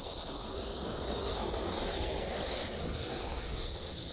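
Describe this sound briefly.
Steady chorus of summer cicadas, a continuous high-pitched drone, over a constant low rumble.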